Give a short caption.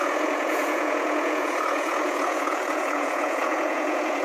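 JCB 3DX backhoe loader's diesel engine running steadily while the operator works the backhoe arm to pull the machine out of a ditch.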